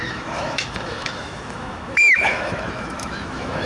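A single short, shrill whistle blast about two seconds in, over the faint sound of players moving about, with a couple of light knocks before it.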